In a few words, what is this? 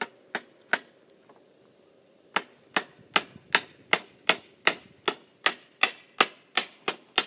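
hammer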